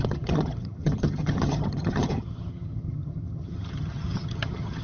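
A quick run of knocks and clicks from fishing tackle being handled in a boat while the hook is baited, over the first two and a half seconds, then a steady hiss of wind.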